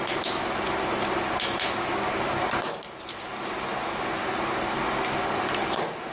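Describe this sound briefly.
Washing machine running with a load of leafy vegetables in its drum.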